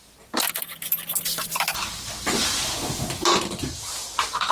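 Small metal parts and tools clinking and jangling in irregular handling sounds while hands work on a bicycle's crank and pedal.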